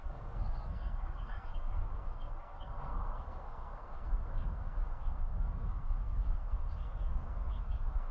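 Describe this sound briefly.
Wind buffeting the microphone: a loud, gusting low rumble.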